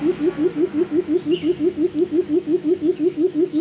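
A decoy quail calling steadily: a fast, regular run of short low rising notes, about eight a second. It is the lure bird's call, used to draw wild quail to the snare.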